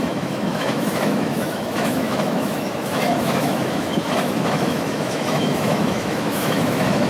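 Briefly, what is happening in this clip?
Freight train cars, mostly autoracks, rolling past at close range: a steady rumble of steel wheels on rail, with a constant run of clicks and clacks over the rail joints.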